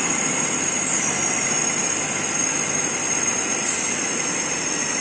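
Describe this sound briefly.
LPG cylinder airtightness testing machine running: a steady high-pitched hiss and whistle of compressed air over machine hum.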